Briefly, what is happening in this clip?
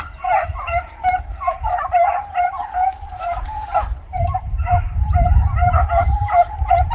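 A pack of hunting hounds baying, many overlapping voices calling without a break as they run a hare's trail, heard at a distance.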